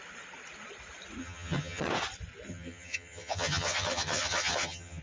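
Carrot being grated on a metal box grater: a quick run of rasping strokes, about eight a second, in the second half, after a single loud scrape about one and a half seconds in.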